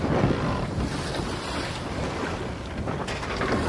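Sea waves washing and wind blowing, the sound of a ship out on open water.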